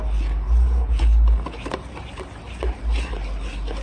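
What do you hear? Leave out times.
A spoon scraping and clicking against a metal bowl as egg yolks and sugar are stirred quickly into hot cream.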